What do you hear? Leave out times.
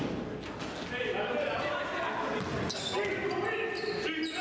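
Game sound on a basketball court: players' voices calling out over a basketball bouncing on the gym floor, in a large, reverberant gym.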